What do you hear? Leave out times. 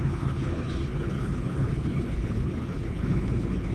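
A motor running steadily.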